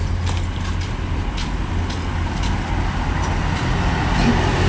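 Steady low rumble of a motor vehicle's engine running, with a few faint light clicks over it.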